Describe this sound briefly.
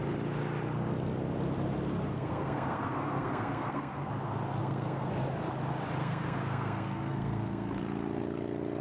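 Jet airliner engines running loud and steady.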